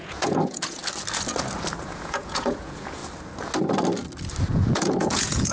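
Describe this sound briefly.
Hammer blows smashing a Canon MV630i Mini DV camcorder.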